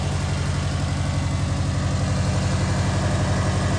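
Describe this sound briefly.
2001 Subaru Forester's EJ25 flat-four idling steadily through an unequal-length header and a Magnaflow straight-through muffler, with the low boxer rumble of that exhaust setup.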